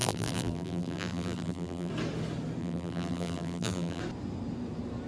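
Steady low hum of a supermarket's refrigerated meat display case, with a few sharp crinkles and clicks from a plastic-wrapped foam tray of beef being handled, about half a second in and again a little past the middle.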